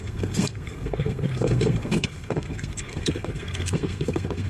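Scattered small clicks and scrapes from hands handling a wall light switch and its copper wire, with a screwdriver working on the switch's terminal screw near the end.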